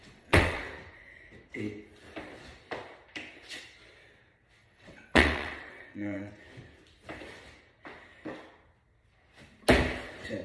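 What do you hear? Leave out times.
Heavy thuds of feet landing on a stack of car tires and the concrete floor during box-jump reps with a 30-pound slam ball.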